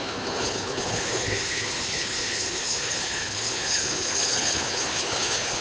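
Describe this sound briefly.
F-35C's Pratt & Whitney F135 turbofan running on deck with a high whine over a rushing noise.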